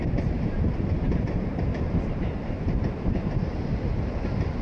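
JR electric train passing on the tracks below: a steady rumble of wheels on rail, with faint clicks over it.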